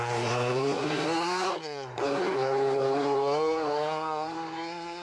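Rally car engine pulling hard as the car accelerates away. A gear change comes about two seconds in, then the engine pulls again and fades out near the end.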